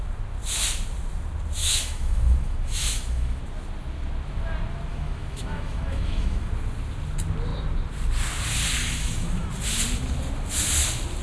Street cleaner sweeping autumn leaves. Moscow, 08 October 2021
Street cleaner sweeping automn leaves. Moscow, 08 October 2021